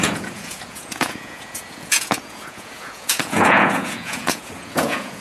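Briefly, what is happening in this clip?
About a dozen irregular sharp knocks and clacks.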